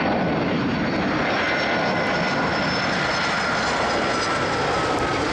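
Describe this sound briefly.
Boeing 757-200 jet airliner on final approach with its gear down.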